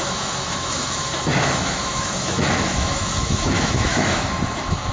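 Steam locomotive standing on a turning turntable, its steam hissing steadily, with a faint steady whine and sharp knocks about once a second, coming more often near the end.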